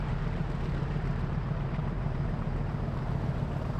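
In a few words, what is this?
diesel locomotive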